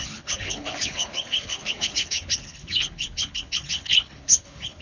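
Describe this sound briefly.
Budgerigars chattering.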